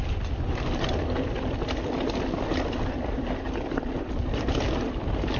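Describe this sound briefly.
Mountain bike riding down a dirt trail: wind buffeting the camera microphone, tyres rolling over dirt and rocks, and the bike clattering over bumps.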